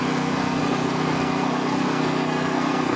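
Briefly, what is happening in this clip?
Champion 9000-watt portable generator's engine running steadily.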